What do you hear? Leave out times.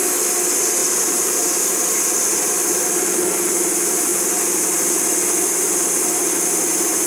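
Logosol B1651 band sawmill sawing lengthwise through an elm log: the motor and carbide band blade run steadily under load as the saw head travels along the cut.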